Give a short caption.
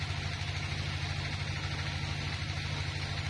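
Log band sawmill running steadily as its blade rips through a long teak slab: a steady low drone from the drive with a hiss of cutting above it.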